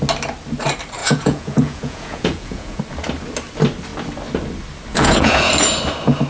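Tubular spark plug wrench and its metal bar clicking and rattling as a spark plug is loosened and taken out of a small generator engine: irregular small metallic clicks, with a louder scraping rattle about four and a half seconds in that lasts about a second.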